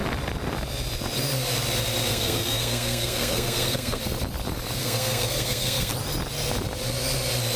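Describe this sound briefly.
Electric motors and propellers of a multirotor drone in flight, heard up close from the GoPro hanging beneath it: a steady buzzing whine whose pitch wavers slightly as the drone manoeuvres.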